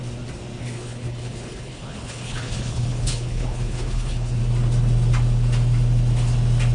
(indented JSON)
{
  "title": "W Lafayette Ave, Baltimore, MD, USA - Dryer cycle",
  "date": "2019-09-03 15:45:00",
  "description": "A dryer containing a pair of jeans and other items of clothing.",
  "latitude": "39.31",
  "longitude": "-76.62",
  "timezone": "GMT+1"
}